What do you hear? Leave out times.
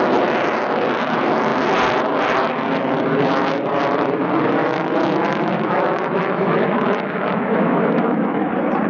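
Boeing F/A-18F Super Hornet's twin General Electric F414 turbofans, loud jet noise as the fighter manoeuvres overhead, with a ragged crackle and a tone that sweeps slowly up and down as it moves across the sky.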